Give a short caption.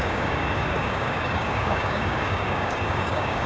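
Steady hiss of outdoor background noise with a faint, even high whine; no distinct sound stands out above it.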